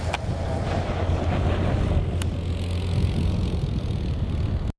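Zero-emission snowmobile running over the snow while towing a second snowmobile as its drag load, with heavy wind on the microphone giving a steady low rumble. Two sharp clicks come through, and the sound cuts off suddenly near the end.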